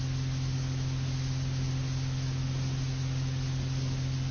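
Steady low hum with an even hiss: the background noise of a 1987 talk recording, with no speech.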